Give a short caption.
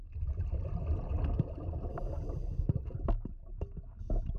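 Scuba diver's breathing heard underwater through the regulator: long rumbling, gurgling rushes of exhaust bubbles, broken by a few brief quieter gaps between breaths, with gear scraping against the rock of a tight flooded cave passage.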